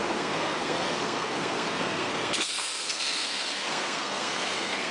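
Steady hissing din of an SBS bitumen membrane production line running. About two and a half seconds in there is a brief knock, after which the sound turns thinner and hissier.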